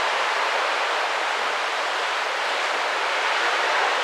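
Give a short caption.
Steady, even rushing noise of sea water and wind streaming past a large cruise ship under way, with no distinct events.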